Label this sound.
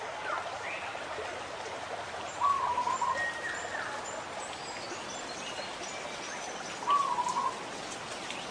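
zebra dove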